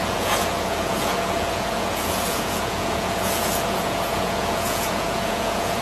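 A felt-tip marker scratching in several short strokes along the edge of a new steel floor pan, over a steady rushing background noise with a faint steady whine.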